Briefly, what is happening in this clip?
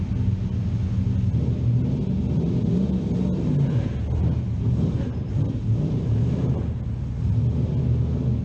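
Holden Torana SL/R 5000 race car's V8 engine burbling at low speed through a tunnel, its note rising and falling a little with small throttle changes.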